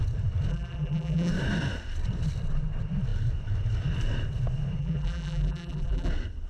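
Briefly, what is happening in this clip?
Wind buffeting a camera microphone carried by a skier going downhill: a loud, low rumble that swells and eases irregularly.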